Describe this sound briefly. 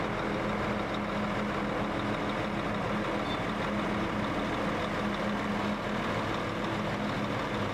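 Scania K410iB coach's rear-mounted diesel engine idling with a steady hum, with street traffic passing.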